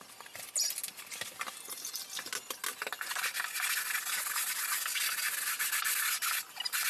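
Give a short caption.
Plastic uncoupling membrane being handled and pressed down into thinset on a floor.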